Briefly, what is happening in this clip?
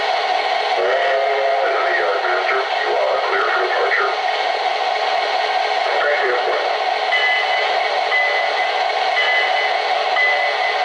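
Lionel O-gauge model trains running on three-rail track, a steady rolling rumble.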